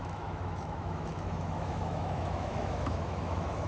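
A steady low engine hum with an even background hiss, unchanging, from a motor running somewhere on the lot.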